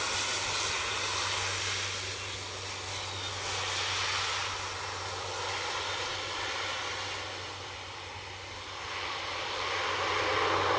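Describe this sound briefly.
Twin turboprop engines and propellers of an Indonesian Air Force NC-212-400 landing.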